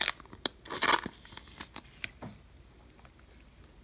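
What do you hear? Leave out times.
Trading cards and a clear plastic card sleeve being handled.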